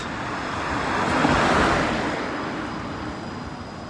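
A car driving past on the street, its tyre and engine noise swelling to a peak about two seconds in and then fading away.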